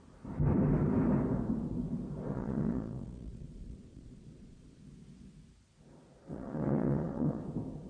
Sound effects > Natural elements and explosions
Thunder at night 01
nature, thunder-storm, storm, lightning, weather, rain, thunder, thunderstorm